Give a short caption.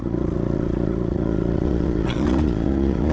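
Dirt bike engine running steadily under way.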